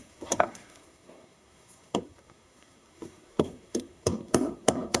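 Hammer tapping a wooden dowel to drive a seal retaining ring down into a motorcycle brake caliper's bore: about ten light taps, a few spaced out at first, then a quicker run of them in the last two seconds.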